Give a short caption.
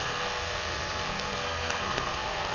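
Steady hiss of background and microphone noise.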